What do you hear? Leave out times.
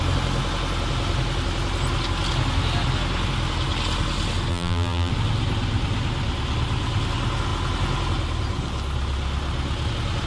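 The engine of a wooden motor longboat running steadily at speed, with a constant low drone.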